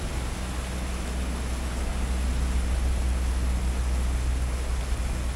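A river ferryboat's engine droning steadily, heard on board, under an even rushing hiss of wind and water.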